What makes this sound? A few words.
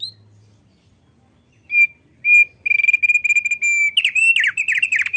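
songbird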